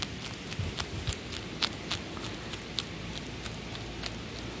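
Hedgehog chewing dog biscuits: faint, irregular crunching clicks, several a second, thinning out near the end.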